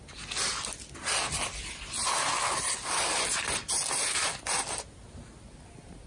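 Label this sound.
flatbread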